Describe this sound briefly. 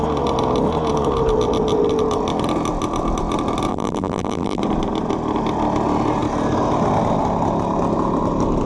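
KTM 125 SX two-stroke dirt bike kick-started.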